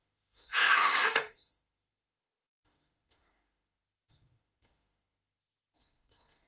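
A brief loud rushing, scraping noise about half a second in, then soft scattered clicks and taps as modak dumplings are set one by one into the cups of a greased metal idli plate.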